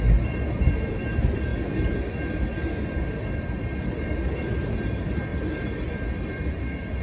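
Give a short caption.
Freight trains passing close by, wheels rumbling and clacking on the rails.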